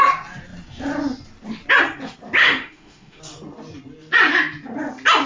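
Small-breed puppies barking in play: a string of about six short, sharp yaps, some coming in quick pairs, with fainter yips between them.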